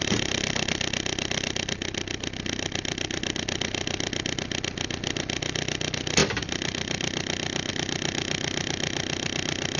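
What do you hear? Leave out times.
Land Rover Series III engine idling steadily while the vehicle stands still.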